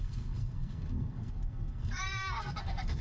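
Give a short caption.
Steady engine and road noise of a car driving on a race track, heard from inside its cabin, with short bursts of voices over it.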